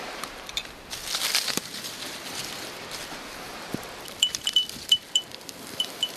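Small campfire crackling, with sharp pops from the burning kindling. In the second half a short, high ringing chime sounds about eight times in quick succession, louder than the fire.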